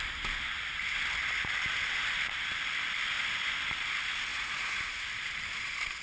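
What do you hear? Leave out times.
Steady rushing hiss of wind and snow against the camera microphone.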